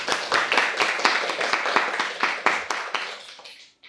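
Audience applauding: many hands clapping densely, thinning and fading out near the end.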